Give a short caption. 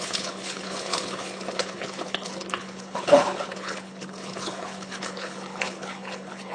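Wooden spoon stirring gelatin powder into a thick, hot fruit-and-sugar mixture in a pot, with frequent small scrapes and taps of the spoon against the pot.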